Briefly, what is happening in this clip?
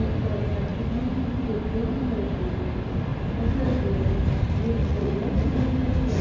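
ČS8 electric locomotive and its passenger train rolling slowly past as it departs, with a steady rumble of wheels on rails.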